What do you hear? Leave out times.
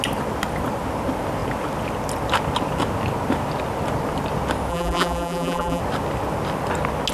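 Close-miked eating of spicy papaya salad with blood cockles: biting and chewing.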